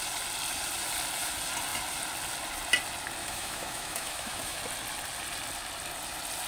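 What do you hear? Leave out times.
Hot palm oil sizzling steadily in a black wok over a wood fire, heated for frying chicken.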